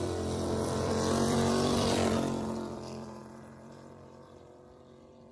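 Drag car engine running hard down the quarter-mile strip, steady in pitch and loud for about two and a half seconds, then fading away as the car draws off down the track.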